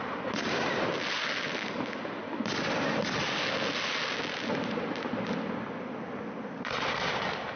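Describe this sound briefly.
Aerial fireworks display.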